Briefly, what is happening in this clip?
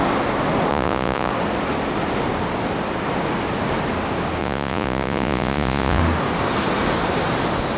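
Train running on rails: a continuous rumble and rush that swells and eases several times.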